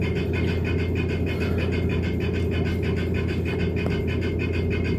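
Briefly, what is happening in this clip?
Steady low hum with an even hiss, unchanging, typical of room noise from a running appliance or fan.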